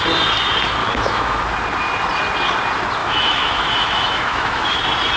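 Steady outdoor background noise, a low traffic-like hum with faint high steady tones over it, and one sharp click a little over half a second in. The wrestling dogs make no clear growl or bark.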